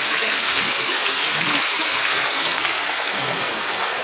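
Water rushing steadily through an open concrete storm drain (nala).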